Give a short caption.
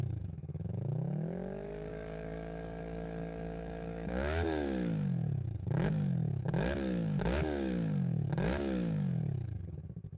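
Yamaha R3's 321 cc parallel-twin engine running through an M4 full-system exhaust with the baffle in, revved while standing: a few slow sweeps up and down.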